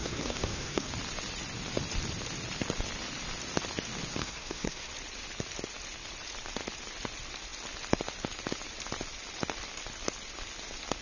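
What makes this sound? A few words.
rain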